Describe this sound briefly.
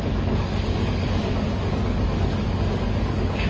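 Hose spraying water over a row of milker units (claws, liners and milk hoses), a steady hiss of spray over the continuous low hum of the milking system running.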